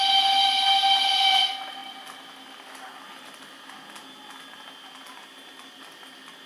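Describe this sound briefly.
DCC sound decoder in an H0 model of an SNCF 141R steam locomotive, sounding a steam whistle through its small speaker.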